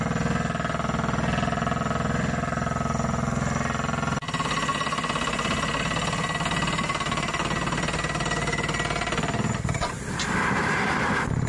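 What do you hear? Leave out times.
Borehole drilling rig running, with a loud hiss of air blowing dust and rock cuttings up out of the hole.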